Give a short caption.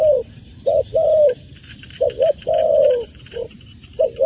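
Spotted dove cooing: a long series of low coos in twos and threes, each note dropping slightly in pitch.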